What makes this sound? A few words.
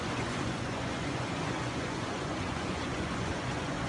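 creek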